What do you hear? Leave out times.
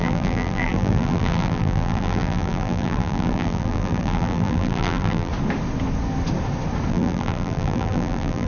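Cabin sound of a Nissan Diesel U-RM210GSN route bus under way: its FE6 six-cylinder diesel engine running steadily under road noise, with rattles from the body.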